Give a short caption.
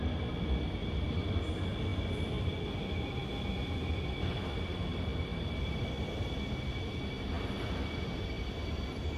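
C751B metro train running slowly alongside the platform as it draws into the station.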